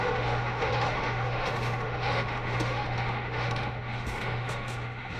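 A ball rolling fast around the track of an American double-zero roulette wheel just after the launch, a steady whir that fades slowly as it loses speed.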